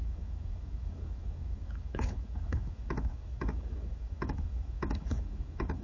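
Low room hum, then from about two seconds in, a run of about eight sharp, irregular clicks from a computer mouse and keyboard, the first the loudest.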